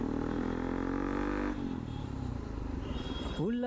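Sport motorcycle engine revving up under acceleration, its pitch rising steadily for nearly two seconds, then cutting off sharply and dropping to a low rumble.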